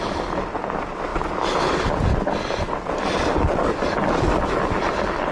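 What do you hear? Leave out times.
Norco fat bike being ridden over a snowy trail: a steady rush of its wide tyres rolling over snow, mixed with wind noise on the microphone.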